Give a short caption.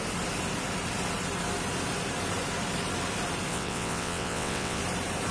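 Diesel farm machinery engine running steadily under load.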